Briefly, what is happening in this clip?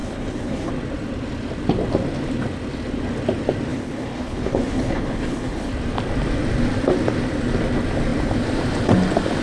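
Range Rover crawling down a rocky trail, its engine running low while its all-terrain tyres crunch over loose stone.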